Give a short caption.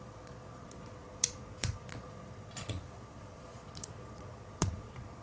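Small plastic Lego pieces clicking as they are handled and pressed together by hand: about half a dozen sharp clicks.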